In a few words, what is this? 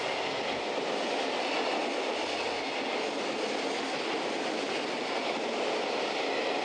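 freight train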